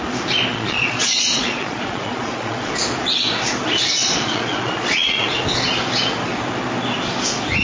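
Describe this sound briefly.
Caged pet birds calling.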